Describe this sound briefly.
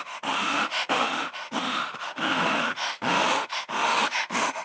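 Scottish Terrier growling in rough, rapid pulses while tugging at a plush toy: play growling during a game of tug-of-war.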